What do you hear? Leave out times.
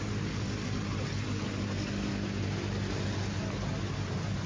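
Steady low hum of a running motor-vehicle engine, with a few faint ticks over it.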